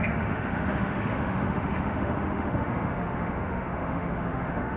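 Steady rumble of road traffic as vehicles approach along the street, with no siren sounding.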